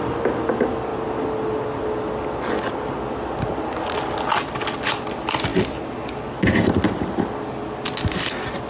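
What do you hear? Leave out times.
A trading card being slid into a rigid plastic top loader and handled on a table: scattered plastic clicks, taps and light scrapes.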